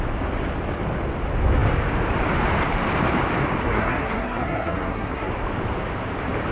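Wind buffeting the microphone over sea surf washing against the rocks: a steady rushing noise that swells about one and a half seconds in.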